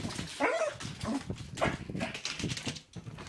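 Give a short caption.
A pet dog whining and giving short barks several times.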